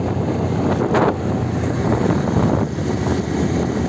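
Wind rushing over the microphone over a two-wheeler's running engine, riding at about 40 to 45 km/h, with a brief louder rush about half a second in.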